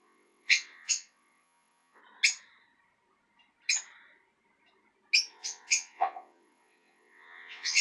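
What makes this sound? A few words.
lovebird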